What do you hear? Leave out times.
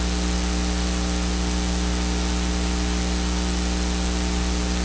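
Steady electrical hum with its overtones under a constant hiss, with no other sound.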